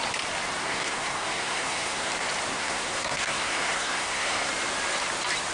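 Homemade PVC hand piston pump being worked up and down: a few sharp clicks and knocks of the plastic pipe, scattered a second or two apart, with faint squeaks near the middle, over a steady hiss.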